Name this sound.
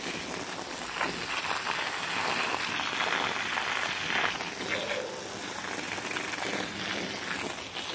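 garden hose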